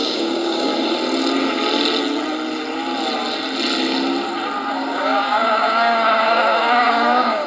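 Autocross race car engines running hard on a dirt track, their pitch rising and falling as the drivers accelerate and lift, louder from about halfway through. The sound is thin and without bass.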